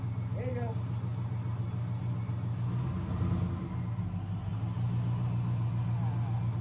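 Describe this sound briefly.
Car engine running steadily at idle, a low even hum with small shifts as the car is eased forward.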